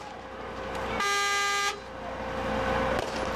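Vehicle horn sounding in two blasts: one that cuts off just after the start and a shorter one about a second later. A single sharp crack follows near the end.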